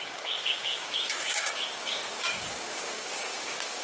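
A bird chirping in a quick series of short, high notes over a steady background hiss, with a few sharp clicks, the loudest about one and a half seconds in.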